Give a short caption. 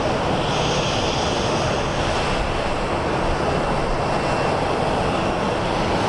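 Aircraft engine noise running steadily at an even level, with a thin high whine above the rush.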